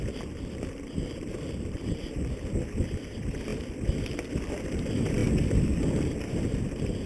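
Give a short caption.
Wind buffeting a moving camera's microphone.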